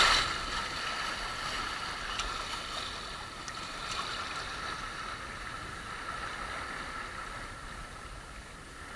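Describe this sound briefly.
Water rushing and splashing around an inflatable ring tube as it slides down a water slide.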